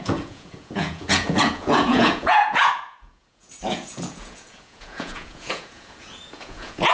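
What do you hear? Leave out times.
Bichon Frise giving excited play barks during a bout of zoomies.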